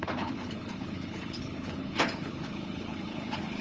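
Bobcat compact articulated loader's engine idling steadily, with three sharp knocks of equipment being handled, the loudest about halfway through.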